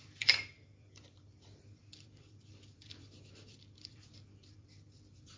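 Die-cut paper leaves being dabbed and rubbed on an ink pad, giving faint, quick taps and scratches, after one sharp click about half a second in.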